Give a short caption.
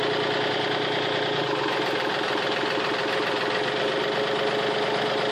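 Small inboard marine diesel engine idling steadily, heard close up through the open engine hatch.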